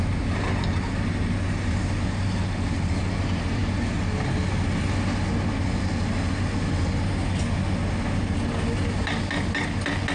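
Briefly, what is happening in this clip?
CAT excavators' diesel engines running steadily, with a few short clanks of concrete rubble being moved.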